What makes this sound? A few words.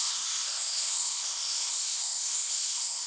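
die grinder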